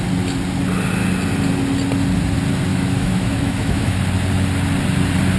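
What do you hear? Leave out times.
Steady low drone of an engine running at a constant speed, with a few held pitches that do not rise or fall.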